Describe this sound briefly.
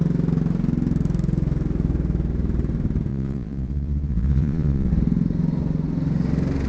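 Suzuki LTZ250 quad's single-cylinder four-stroke engine running and revving as the quad drifts in circles on snow.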